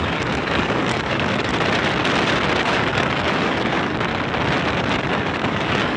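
Steady wind rush over the microphone on a moving motorcycle, with the engine of a Bajaj Pulsar NS160 running beneath it.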